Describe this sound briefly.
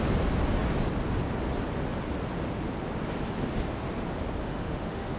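Ocean surf.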